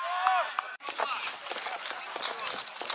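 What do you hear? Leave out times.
Shouts and calls from rugby players and sideline spectators during open play, overlapping and uneven.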